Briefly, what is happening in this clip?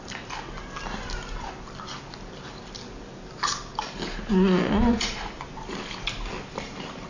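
A person biting into a crisp raw jicama slice.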